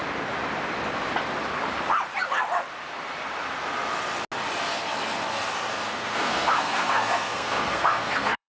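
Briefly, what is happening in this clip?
Busy city street noise: traffic and passers-by.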